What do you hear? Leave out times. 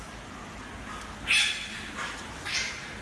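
Puppies yapping over steady room noise.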